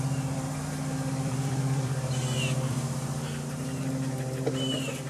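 Steady drone of a small gasoline engine running at constant speed in the background, likely a neighbour's powered garden machine, with a few short high chirps about two and a half seconds in and again near the end.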